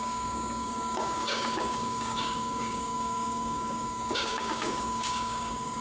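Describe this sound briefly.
Mark 1848 hydraulic surface grinder running, a steady hum from its hydraulic drive while the table traverses back and forth.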